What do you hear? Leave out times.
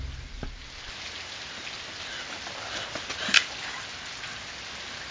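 Steady heavy rain falling.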